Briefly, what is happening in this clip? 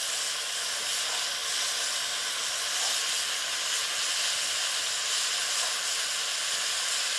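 Hot oil in an iron wok crackles lightly.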